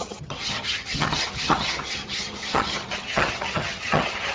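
Self-adhesive vinyl film being smoothed down onto an MDF table top, a plastic card rubbing over it in short repeated strokes.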